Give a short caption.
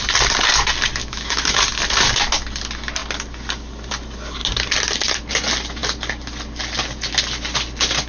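Clear plastic wrapper of a trading-card cello pack crinkling as it is handled and torn open.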